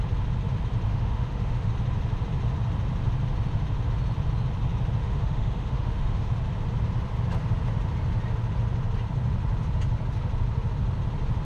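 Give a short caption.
Steady low rumble of a car driving along a city street: engine and tyre noise without breaks, with a faint steady high tone.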